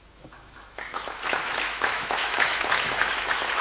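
Audience applauding: many hands clapping, starting about a second in and quickly building to a steady level.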